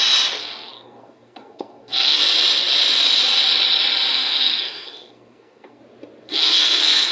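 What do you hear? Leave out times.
Black & Decker cordless drill/driver running in bursts as it backs screws out of a repeater's metal case lid.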